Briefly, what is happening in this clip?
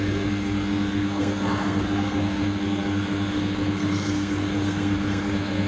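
Steady low machine hum with a few fixed low tones over a faint hiss, unchanging.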